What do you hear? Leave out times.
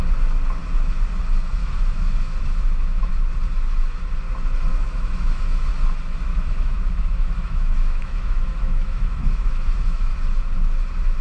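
2016 Subaru XV driving along a muddy dirt track, heard from a camera on its bonnet: a loud, steady low rumble of the running car and its tyres.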